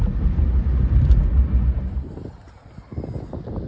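Car driving, heard from inside the cabin as a steady low road rumble, which gives way to a quieter background about two and a half seconds in.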